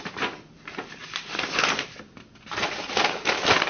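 Paper rustling and crinkling as a packing slip is unfolded and handled, a string of short rustles that grows busier in the second half.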